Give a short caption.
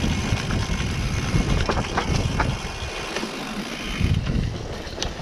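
Mountain bike riding over a dirt single track: tyres rolling over the trail and the bike rattling irregularly over bumps and roots.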